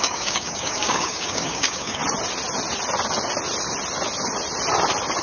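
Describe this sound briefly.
Steady hissing noise, with a few faint wavering cries now and then.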